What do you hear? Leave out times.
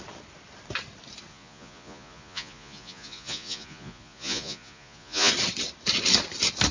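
Scattered faint knocks and scuffs.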